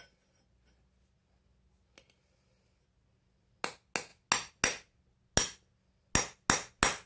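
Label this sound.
hammer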